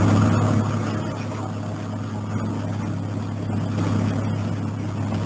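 Hard-lead graphite pencil shading lightly in small circles on drawing paper, under a steady low hum that is the loudest sound.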